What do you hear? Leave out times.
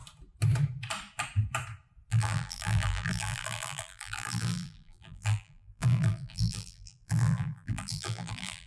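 Typing on a computer keyboard: runs of quick key clicks in bursts, broken by short pauses, as code is entered.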